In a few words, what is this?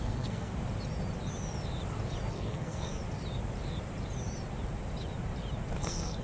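nestling birds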